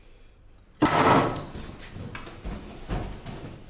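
A plate slammed down hard onto a table about a second in, a single loud bang that dies away quickly, followed by a few smaller knocks and shuffling.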